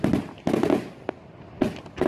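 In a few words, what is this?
fireworks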